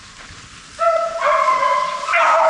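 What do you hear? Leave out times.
A pack of rabbit hounds baying on a rabbit's trail.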